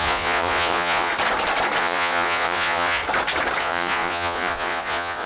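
Audience applauding loudly, a dense patter of many hands clapping that stops abruptly near the end.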